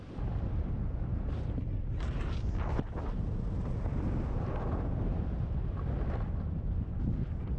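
Wind buffeting the camera microphone during a fast downhill run on snow, a steady heavy rumble with a few brief scrapes mixed in. A rider's whoop tails off just at the start.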